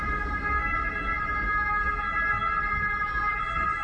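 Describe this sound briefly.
A siren-like alarm sounding continuously as a steady, unwavering chord of several high tones, over low street rumble.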